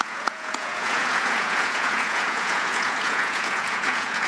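Audience applauding, a dense even clapping that begins to thin out near the end.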